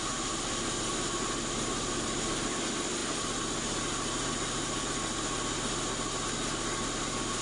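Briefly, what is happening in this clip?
Large vertical band sawmill running steadily, its blade sawing lengthwise through an old acacia beam on the log carriage. A constant machine noise with steady held tones, no breaks or changes.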